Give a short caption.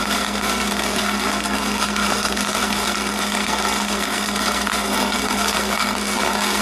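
Electric arc welding on steel, the arc crackling and sizzling in two long runs.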